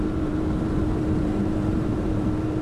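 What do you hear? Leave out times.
Yamaha 9.9 outboard motor running steadily at speed, pushing a jon boat: a constant engine tone with no change in pitch.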